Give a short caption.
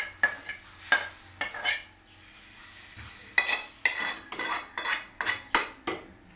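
Metal utensil scraping and clinking against a metal pan as sautéed food is scraped out into a steel cooking pot.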